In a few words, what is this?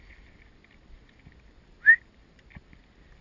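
whistle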